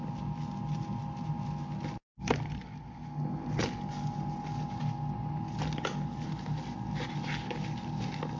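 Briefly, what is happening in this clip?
Gloved hands tossing fried chicken pieces in a plastic bowl: many light rustles, taps and scrapes.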